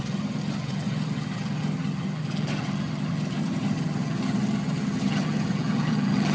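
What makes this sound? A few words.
riding mower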